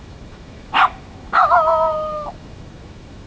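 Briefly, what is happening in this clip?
A Shiba-type dog gives one short bark.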